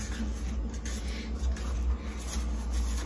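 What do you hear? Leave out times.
Hands pressing and patting a crumbly mixture of crushed maisena biscuits and butter into a steel springform pan: soft, irregular rustling and scraping, with a few light taps. A steady low hum runs underneath.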